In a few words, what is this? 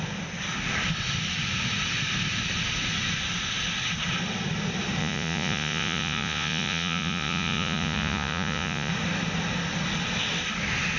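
wind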